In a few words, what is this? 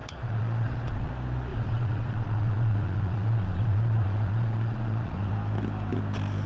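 vehicle engine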